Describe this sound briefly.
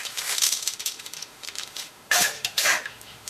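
Sheet-metal casing parts being stepped on and bent by foot: a run of metal clanks and clatters.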